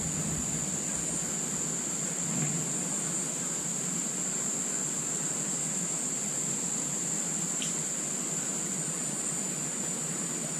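Steady, high-pitched chorus of insects such as crickets, with a faint click about seven and a half seconds in.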